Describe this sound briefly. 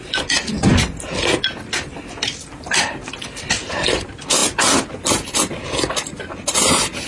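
Eating sounds at a dining table: a metal spoon clinking and scraping in a glass cup and chopsticks tapping a plate, in irregular clicks, with short sips and slurps in between.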